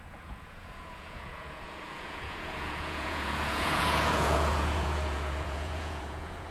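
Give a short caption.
A vehicle passing close by.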